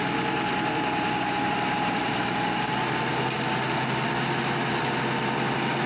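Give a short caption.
New Holland T6.180 tractor engine running steadily while pulling a mounted reversible plough.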